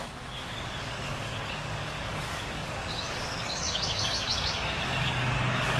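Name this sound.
car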